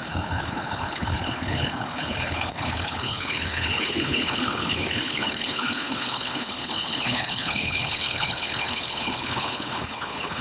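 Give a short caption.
Tractor diesel engine running under load while the rear-mounted rotavator churns through soil, with a steady mechanical rattle.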